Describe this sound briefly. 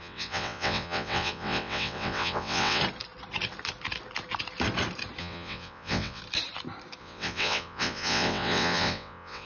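Metal snips cutting the gold-plated edge-connector fingers off RAM sticks: irregular snips and crunches as the blades bite through the circuit boards.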